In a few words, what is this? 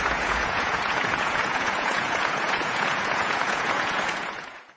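applause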